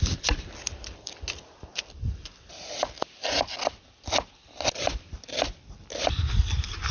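Kitchen knife chopping a red onion on a wooden board: quick light cuts, then about half a dozen louder, evenly spaced chops roughly half a second apart, each a sharp knock of the blade on the board.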